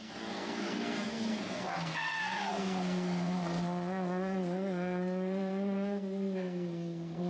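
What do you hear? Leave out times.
Rally hatchbacks, a Peugeot 205 among them, driven hard through tight tarmac bends one after another. The engines are held at high revs and rise and fall between corners, with tyre squeal. The sound breaks off abruptly a few times as one car gives way to the next.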